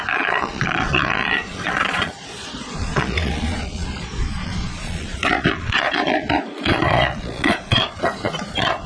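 Wood being carved by hand: irregular scraping cuts of a blade on wood, with a run of sharp clicks and short scrapes from about the middle on.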